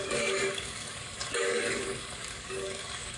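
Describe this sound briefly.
Steady sizzling of food frying in a pan, broken by several sharp knocks and clatters of utensils and containers being handled.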